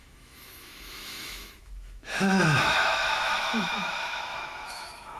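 A long audible breath in, then a loud breathy sigh out about two and a half seconds in, the voice falling in pitch as it trails away.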